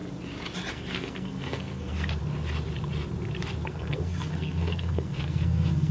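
A man chewing a mouthful of watermelon: irregular short clicks and smacks of the mouth.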